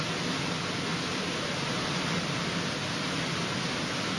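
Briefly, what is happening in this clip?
Automatic car wash machine running: water spraying and rotating brushes scrubbing a car, a steady rushing noise.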